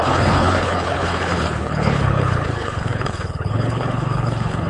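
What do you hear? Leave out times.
Motorcycle riding with engine and wind noise.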